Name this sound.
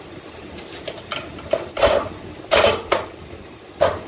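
bolt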